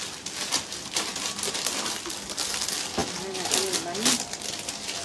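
Crinkling and rustling of plastic packaging and clothing being handled, in irregular quick crackles.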